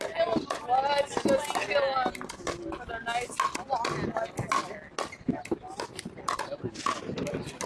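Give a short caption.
Pickleball paddles striking the plastic ball in a rally.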